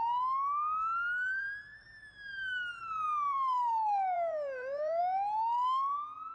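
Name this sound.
siren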